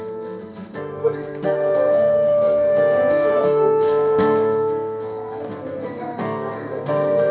vernisage on Ukradená galerie calm deep autumn midnight - vernisage on Ukradená galerie calm deep autumn midnight
Every last Sunday of the month in the midnight there is an opening in Stolen gallery in Český Krumlov